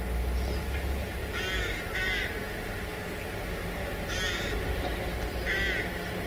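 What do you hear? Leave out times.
Crows cawing repeatedly: short harsh calls, often two or three in quick succession, over a low steady engine hum.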